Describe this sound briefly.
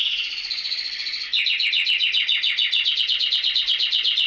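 Domestic canary singing: long rolling trills and runs of fast repeated high notes.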